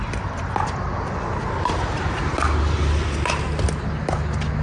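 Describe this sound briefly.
A pickleball rally.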